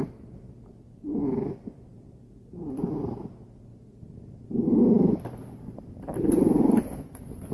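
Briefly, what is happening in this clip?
A long-haired colourpoint cat purring while being stroked.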